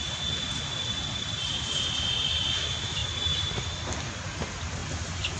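A steady high-pitched insect trill that holds for about four seconds and then stops, over a faint low rumble.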